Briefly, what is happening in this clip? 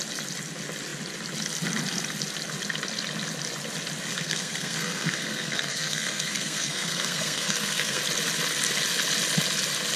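Fish frying in a pot of hot oil on a propane burner.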